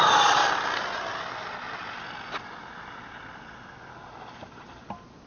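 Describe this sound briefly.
Losi XXX-T electric RC truck going past at speed.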